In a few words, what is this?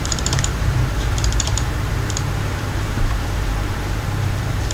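keyboard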